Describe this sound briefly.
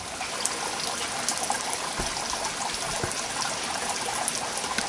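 Rain falling on a wet paved driveway.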